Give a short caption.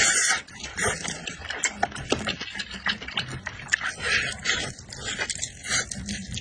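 Close-miked eating sounds: wet chewing, sucking and smacking on a chicken drumstick, with many sharp mouth clicks and repeated hissy slurps.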